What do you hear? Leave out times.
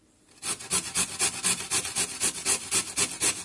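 A carrot being grated on a stainless steel box grater.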